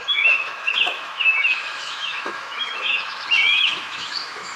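A songbird chirping, a quick run of short high notes with a brief warbled phrase in the middle, over a faint outdoor hiss.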